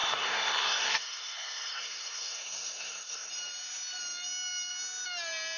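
Milwaukee cordless compact router running with a steady high whine. For about the first second its bit cuts a slot into the back of a piece of crown moulding, with a loud rushing rasp. About five seconds in the pitch sags slightly as the motor takes a load again.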